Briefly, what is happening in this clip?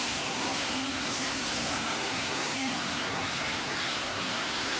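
A pack of dirt-track hobby stock cars racing past at speed, several engines running hard together in a loud, steady din. The engine notes waver and fall as the cars go by.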